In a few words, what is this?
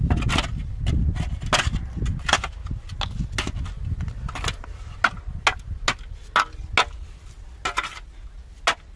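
shovel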